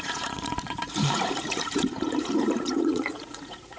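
Water gurgling and bubbling heard with the microphone underwater, swelling about a second in and fading after about three seconds, with a sharp knock about two seconds in.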